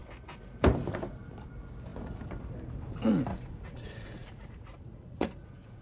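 Handling of an acoustic ceiling tile as it is knocked loose and broken: a sharp knock about a second in, a scraping sound around three seconds, and a short snap near the end.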